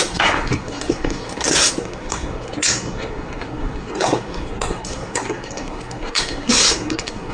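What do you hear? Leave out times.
Biting and chewing BHC Hot Soy BBQ fried chicken.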